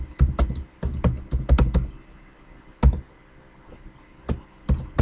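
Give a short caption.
Typing on a computer keyboard.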